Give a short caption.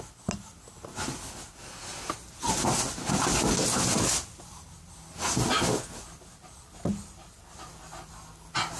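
A dog panting and scrabbling on a leather couch as it spars with a rooster, in irregular bursts with short lulls.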